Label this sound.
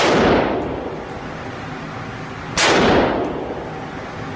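rifle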